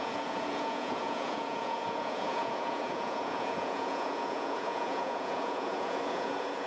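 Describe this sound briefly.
Old communist-era railway passenger coach rolling along at speed, heard from inside: a steady, loud rumble and rattle of wheels on rail, with a steady high-pitched whine running through it.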